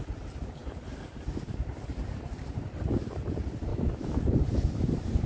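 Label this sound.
wind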